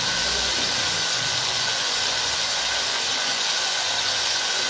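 Tomato-paste masala with freshly added ground spices sizzling and bubbling in oil in a kadai: a steady, even hiss.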